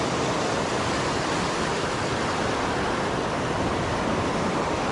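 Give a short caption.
Ocean surf breaking and washing up on a beach, a steady rushing noise with wind on the microphone.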